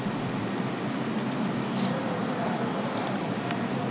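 A few faint computer mouse button clicks over quiet room tone.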